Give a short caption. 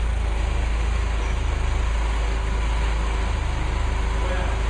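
Forklift engine running steadily with a low hum while it holds a loaded fermentation tank raised over the press hopper.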